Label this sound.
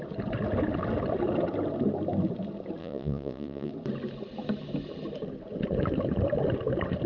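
scuba bubbles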